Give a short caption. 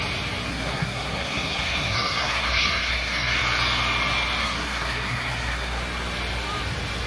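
Jet aircraft engines heard from a distance as the plane comes in over the runway.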